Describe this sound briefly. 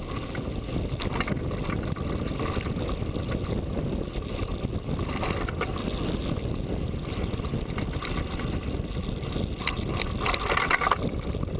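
Steady rumble of wind and tyre noise picked up by a GoPro HD camera riding on a full-suspension Trek Fuel EX9 mountain bike, with scattered knocks and rattles as the bike rolls over a bumpy grass-and-stone track.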